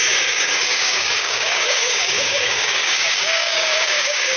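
C62-class steam locomotive hissing steadily as steam jets from its open cylinder drain cocks while it backs slowly away.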